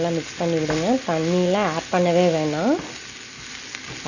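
Ridge gourd pieces sizzling in a nonstick pan as they are stirred with a wooden spatula. Over the sizzle runs a louder series of pitched tones, each held for up to a second and sliding upward at its end, with a short pause about three seconds in.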